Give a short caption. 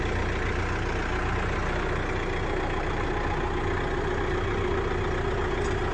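Kioti tractor's diesel engine idling steadily.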